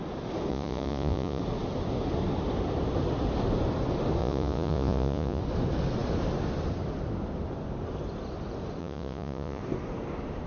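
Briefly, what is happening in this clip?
Sea surf breaking and washing against a concrete tetrapod breakwater, with wind rumbling on the microphone.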